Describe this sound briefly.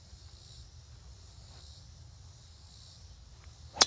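A golf driver striking a teed ball.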